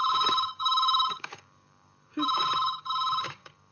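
Corded desk telephone ringing: two rings, each a pair of short trilled tones with a brief gap between (a double-ring cadence), the second ring coming about two seconds after the first.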